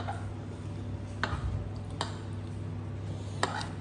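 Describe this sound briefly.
Metal spoon scraping and clicking as it scoops up crab sauce from the table.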